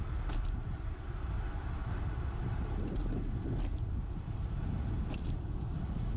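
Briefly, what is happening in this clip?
Wind rumbling on the microphone of a bicycle-mounted camera, over tyre noise on asphalt while riding, with a dozen or so sharp clicks scattered through.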